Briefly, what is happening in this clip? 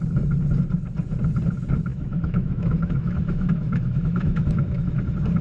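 Small steam locomotive starting away.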